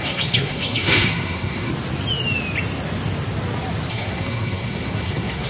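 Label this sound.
birds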